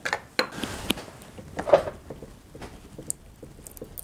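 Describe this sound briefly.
Scattered metallic clicks, knocks and scrapes of a socket wrench working the bolts under the lower cowling of a Suzuki DF4 outboard motor.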